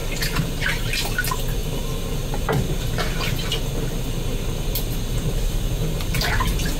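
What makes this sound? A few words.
water splashing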